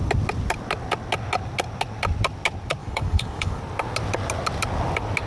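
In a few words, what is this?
hammer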